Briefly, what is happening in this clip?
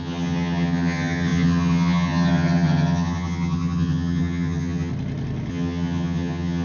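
Car engines moving off at low speed: first a Lamborghini Aventador's V12.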